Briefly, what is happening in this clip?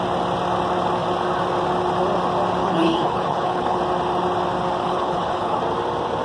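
Suzuki Khyber car engine idling steadily, freshly rebuilt after a complete overhaul.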